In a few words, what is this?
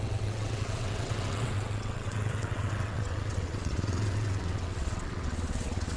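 ATV engine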